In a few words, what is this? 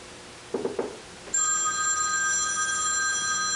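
telephone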